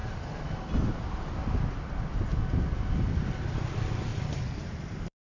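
Low, gusty rumble of wind buffeting the microphone mixed with road traffic. It cuts off abruptly near the end.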